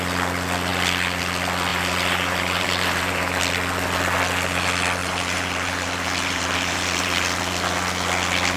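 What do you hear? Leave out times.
A light piston-engined helicopter running steadily at hover power: a constant engine drone with the whirr of the rotor, holding one pitch throughout.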